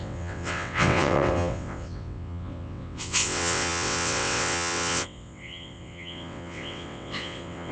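Vintage 8mm film projector: its selector knob clicks several times, loudest about a second in. Then the motor runs with a steady whirr for about two seconds and cuts off suddenly. Faint, evenly repeating chirps follow.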